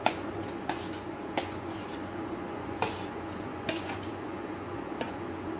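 A metal spoon clinking and scraping against a steel bowl as mashed boiled potatoes are pushed out into a pot, with about seven sharp clinks over a steady low hum.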